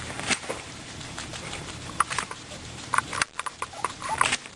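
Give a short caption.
Two guinea pigs gnawing a whole raw carrot: irregular crisp crunches and clicks of teeth on carrot.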